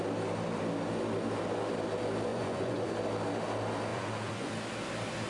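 ATR 42 twin turboprop engines and propellers running, heard from inside the cockpit as a steady drone with several steady hum tones, the lowest the strongest, easing slightly near the end.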